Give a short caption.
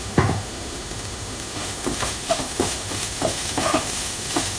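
A spatula stirring and scraping flaked fish and onions in a nonstick frying pan over a steady sizzle of frying, with scattered knocks of the spatula against the pan.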